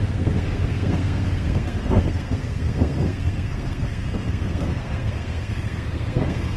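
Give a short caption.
BMW 850 GS motorcycle engine running at road speed under wind and road noise, with brief thumps scattered through.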